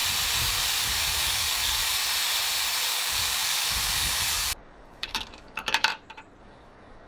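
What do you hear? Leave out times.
Handheld gas torch burning with a steady hissing flame, heating a steel wrench for hot bluing.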